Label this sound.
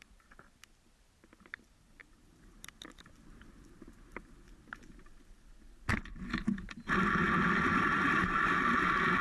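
speargun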